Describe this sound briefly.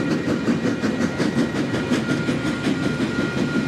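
Steam locomotive working hard as it passes close by, its exhaust beats coming fast and even over the rumble and clatter of the train's wheels.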